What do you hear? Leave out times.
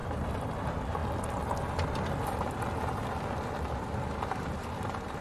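Plastic wheels and drum of a toy road roller grinding and crunching over coarse damp sand as it is pushed back and forth by hand, with scattered small clicks.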